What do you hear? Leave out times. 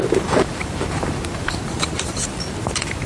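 Scattered clicks, taps and rustles of a large-format field camera and tripod being handled and packed away.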